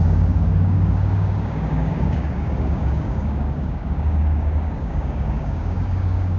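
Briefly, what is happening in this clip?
City street traffic: cars driving past on the road beside the sidewalk.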